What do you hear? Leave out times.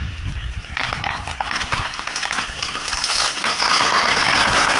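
A felled tree cracking and crashing down through neighbouring branches, a dense run of snaps and crackles.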